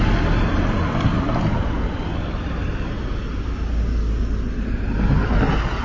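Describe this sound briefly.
Outdoor traffic sound.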